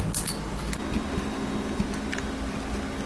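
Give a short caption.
Long acrylic fingernails tapping and clicking on a smartphone's glass and frame, in scattered single clicks and short clusters.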